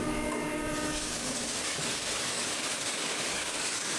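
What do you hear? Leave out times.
Heavy hydraulic factory machine running with a steady hum of several tones and a few sharp knocks.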